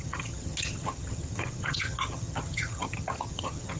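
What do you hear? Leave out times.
Chewing of puri and crispy fried okra (bhindi fry).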